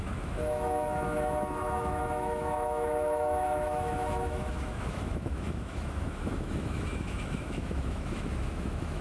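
A diesel locomotive air horn sounds one long steady chord, starting about half a second in and lasting about four seconds. Under it is the continuous rumble of a freight train's cars rolling past.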